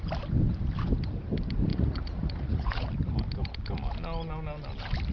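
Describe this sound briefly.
Wind buffeting a kayak-mounted camera microphone at sea, with water lapping against the kayak hull and occasional small knocks.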